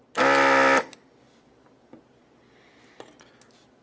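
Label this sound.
buzzer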